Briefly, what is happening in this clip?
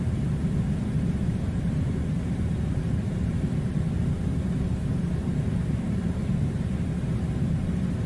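Air conditioning unit running: a steady, even low rumble that does not change.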